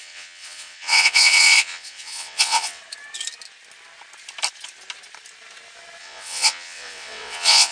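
Cordless drill-driver running briefly in a rapid rattling burst about half a second in, driving a screw into the cabinet's plywood panel, followed by a few separate sharp metal clicks and taps as small hardware and the drill are handled.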